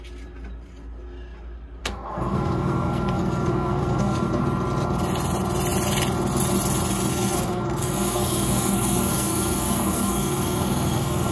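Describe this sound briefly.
Small benchtop wood lathe (1/2 HP motor) running steadily with an awl's wooden handle spinning in its chuck.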